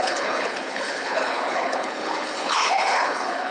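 Background chatter of voices in a restaurant dining room, with a brief loud sound about three seconds in.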